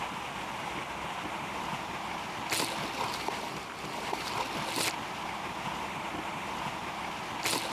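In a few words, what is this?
river water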